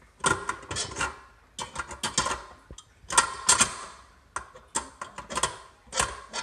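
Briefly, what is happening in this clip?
Irregular clattering, knocks and clicks as a stand mixer and its hard parts are handled and set in place, some of the hits ringing briefly. The motor is not running.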